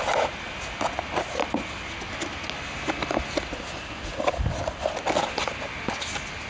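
Clicks, taps and light rustling from hands handling a hard plastic watch case and the cards inside it. The sharpest click comes about half a second in, with a close pair of clicks just before two seconds.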